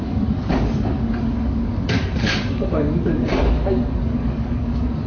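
A few sharp clicks and metal clunks, the loudest about three and a half seconds in, as a tray of ramekins is put into a combi oven and its door is handled, over a steady low hum of kitchen equipment.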